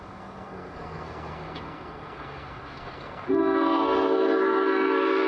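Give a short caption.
Centercab diesel locomotive with its engine rumbling.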